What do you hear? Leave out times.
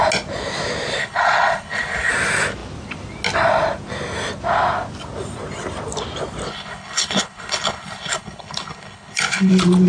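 Close-miked mouth sounds of someone eating spicy ramen.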